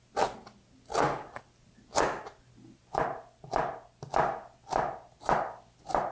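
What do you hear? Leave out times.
Chef's knife chopping Korean zucchini and tomato into small dice on a cutting board.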